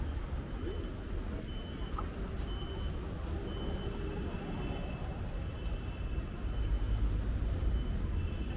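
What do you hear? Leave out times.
Steady low rumble of moving vehicles.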